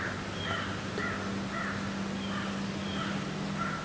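A bird calling over and over in short, evenly repeated calls, about seven of them, faint and distant, with a steady low hum underneath.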